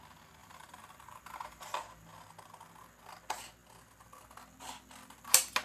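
Scissors cutting through a sheet of paper, a few separate snips with the loudest near the end.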